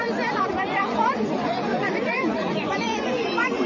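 Dense crowd chattering at close range, many voices talking over one another.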